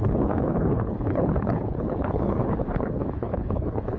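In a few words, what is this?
wind noise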